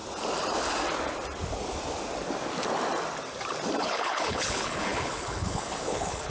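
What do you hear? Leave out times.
Small waves lapping at the shoreline.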